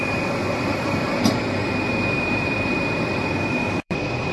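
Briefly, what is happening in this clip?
Richpeace automatic single-ply cutting machine running: a steady machine noise with a constant high whine, broken by frequent sharp clicks as the cutting head works across the paper.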